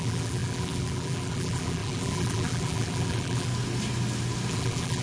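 Chicken pieces frying in a pan, a soft sizzle over a steady low hum from the kitchen.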